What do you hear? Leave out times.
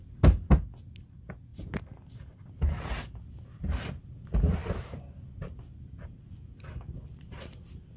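West Highland white terrier puppy burrowing and digging in deep powdery snow: scattered brief crunches and swishes of snow.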